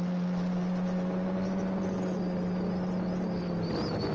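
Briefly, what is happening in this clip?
Snowmobile engine running loud and steady at speed.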